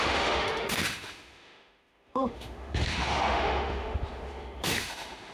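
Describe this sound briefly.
Over-and-under shotguns firing at clay targets: several sharp shots spread through the span, each with a trailing echo.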